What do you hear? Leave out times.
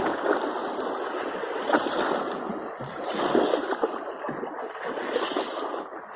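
Rushing water of a fast-flowing, swollen river, coming in uneven surges with short sudden dropouts.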